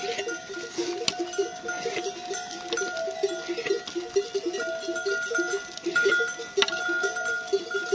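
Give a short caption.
Many bells on a moving herd of goats, clanking and ringing without a break.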